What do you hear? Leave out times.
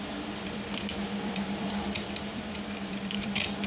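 Scattered light clicks and taps of a laptop motherboard and its plastic base being handled.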